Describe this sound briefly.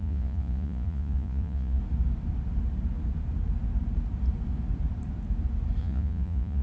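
Steady low background rumble of room noise picked up by the recording microphone.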